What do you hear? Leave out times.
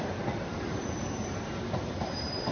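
InterCity 125 High Speed Train running slowly past.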